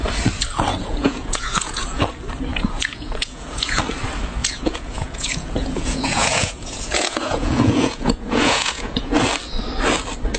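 Close-miked biting and chewing of a crunchy, crumbly green powder-coated food, with many irregular crunches.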